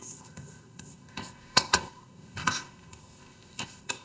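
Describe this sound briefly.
A spatula scrapes and taps against a steel mixing bowl in scattered clicks.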